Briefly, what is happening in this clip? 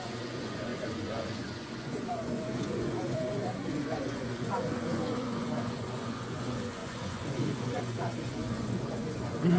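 Indistinct chatter of people in a large hall over the running of model trains on the layouts.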